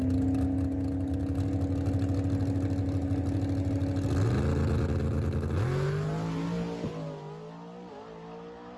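Small-block V8 drag car held at a steady high rev on the starting line, then launching about five and a half seconds in. The revs climb and drop sharply at each gear change, and the sound fades as the car pulls away down the track.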